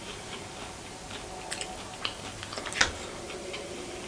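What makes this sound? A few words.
chewing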